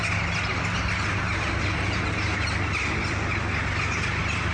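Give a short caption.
A large flock of birds calling continuously, many calls overlapping into a dense chorus, over a steady low rumble.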